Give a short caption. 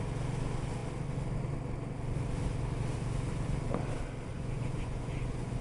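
Royal Enfield Classic 350's single-cylinder engine running at a steady cruise, heard from the rider's seat along with road noise.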